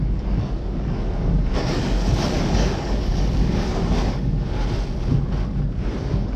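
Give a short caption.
Hurricane-force cyclone wind and driving rain heard from inside a car: a loud, deep rumble that swells and eases in gusts without letting up.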